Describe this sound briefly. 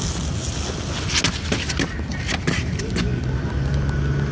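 A cloth print being peeled off an inked iron manhole cover: a high, papery rustling of fabric pulling away from the tacky ink.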